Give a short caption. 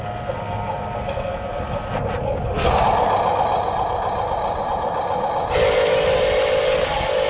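Radio-controlled toy construction truck's electric drive motor and plastic gearbox whining as it drives over packed dirt.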